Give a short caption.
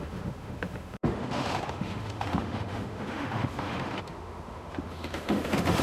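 Hand truck rolling a large cardboard box over gravel.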